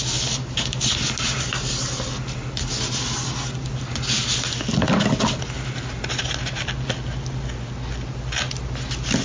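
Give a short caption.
Paper being handled at a craft table: scattered rustles, light taps and clicks from sheets of paper and scissors, over a faint steady low hum.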